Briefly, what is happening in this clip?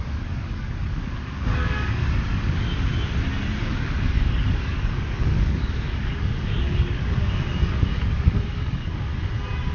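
Congested road traffic in a jam on wet pavement: engines rumbling and tyres hissing, with vehicle horns honking again and again, some short beeps and some held blasts.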